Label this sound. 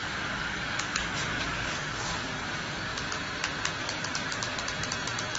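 remote control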